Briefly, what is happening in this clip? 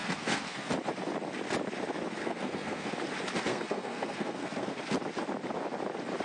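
Wind buffeting a phone's microphone aboard a moving boat: a loud, steady rushing noise broken by many sharp crackles and pops.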